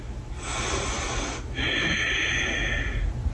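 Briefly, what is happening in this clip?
A woman's faint, slow breathing while she holds a yoga pose: soft, airy inhales and exhales, about three full breaths.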